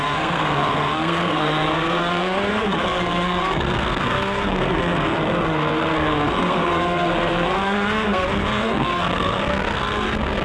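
TM KZ10C 125 cc two-stroke shifter kart engine at racing speed, heard from on board the kart, loud. Its pitch climbs and drops back again and again as the driver accelerates, shifts and lifts for corners.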